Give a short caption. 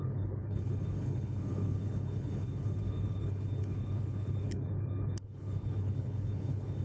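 Steady engine and air noise inside a passenger airplane's cabin in flight.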